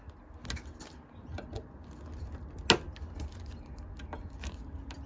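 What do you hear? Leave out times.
Screwdriver tightening the screws on the terminal block of an air conditioner's outdoor unit: scattered sharp metallic clicks and scrapes.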